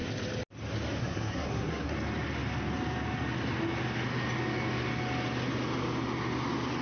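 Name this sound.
tractor engine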